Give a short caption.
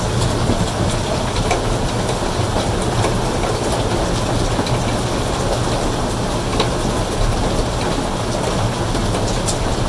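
Steady rain falling on leaves, grass and a concrete path, a constant hiss with scattered sharp drips ticking nearby.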